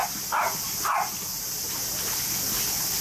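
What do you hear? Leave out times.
A small dog swimming in a paddling pool.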